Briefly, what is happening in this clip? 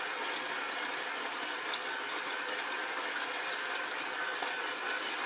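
Electric hand mixer running steadily, its beaters whipping a sugar, oil and egg mixture in a glass bowl.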